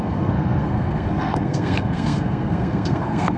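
A knife slicing a raw potato into fry strips on a paper plate, with two short sharp taps of the blade, one just under one and a half seconds in and one near the end. A steady low background rumble runs underneath.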